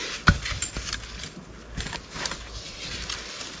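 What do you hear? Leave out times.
Dirt being scraped and pushed back into a hole: irregular scuffs and scrapes.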